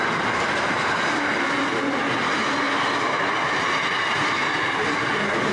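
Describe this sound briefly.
Freight train wagons rolling past, louvre vans giving way to container flat wagons: a steady, even noise of steel wheels running on the rails. Faint high squealing tones ride over it.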